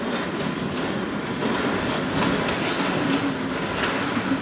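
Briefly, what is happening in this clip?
Stage curtain being drawn open.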